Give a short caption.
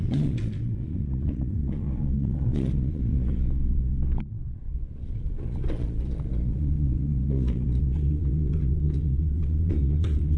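Steady low rumble with scattered clicks and knocks, as plastic and metal appliance parts are handled.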